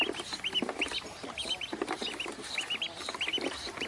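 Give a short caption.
A brood of ducklings peeping: many short, high peeps, each rising and falling, coming in quick succession, with scattered taps and knocks on the plastic tub they stand in.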